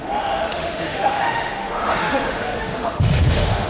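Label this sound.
dodgeball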